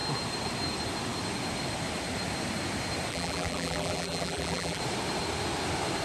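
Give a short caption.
Waterfall rushing.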